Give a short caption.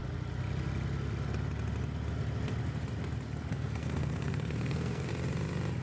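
Vehicle engine running steadily at low revs while driving slowly over grass.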